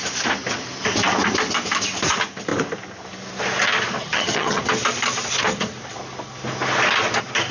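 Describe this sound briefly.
Automatic perfume filling and capping machine running: a steady motor hum under a continuous clatter of glass bottles and mechanism clicks, with short hisses now and then.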